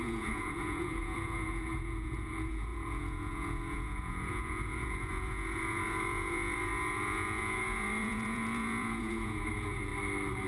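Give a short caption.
Toyota MR2 race car's mid-mounted engine heard from inside the cockpit, rising and falling in pitch as the driver accelerates and lifts through the corners, over steady road noise.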